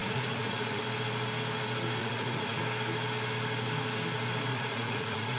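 Metal lathe running steadily with its spindle turning, a constant hum with a steady whine over it, while the tool is fed in to cut a recessed crown into the muzzle end of a rifle barrel.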